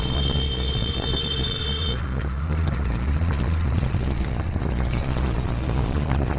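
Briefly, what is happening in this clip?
Motorcycle engine running under wind noise on the microphone while riding.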